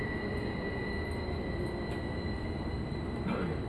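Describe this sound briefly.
Onboard running noise of a Tokyo Metro 05 series subway car with permanent-magnet synchronous motors (PMSM), slowing on the approach to a station: a steady rumble of wheels on rail.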